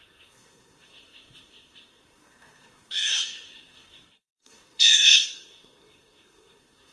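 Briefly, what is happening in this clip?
Blue jay calling.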